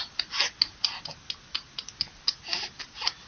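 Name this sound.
clicks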